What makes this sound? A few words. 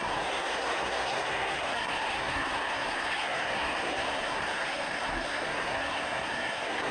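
waterfall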